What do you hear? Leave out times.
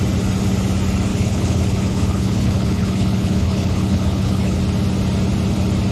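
Seaplane engine and propeller droning steadily in cruise, heard from inside the cabin.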